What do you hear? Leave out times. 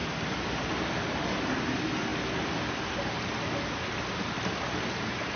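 Steady rush of running water circulating through a squid holding tank, fed by its inflow pipe and hose.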